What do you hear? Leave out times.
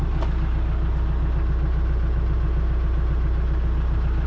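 TYM T474 tractor's diesel engine running steadily, heard from inside the cab as a low, even drone.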